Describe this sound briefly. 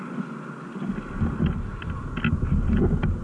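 Wind buffeting the microphone.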